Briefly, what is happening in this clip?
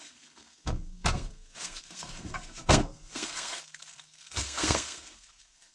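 Handling of a parcel being unpacked: cardboard and packing material rustling, with several thunks and knocks as a metal case and the box are moved about on a wooden workbench.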